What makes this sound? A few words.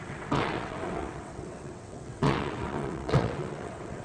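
fireworks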